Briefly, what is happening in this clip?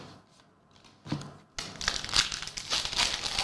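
Foil trading-card pack being torn open and its wrapper crinkled by hand: a couple of light clicks of card handling.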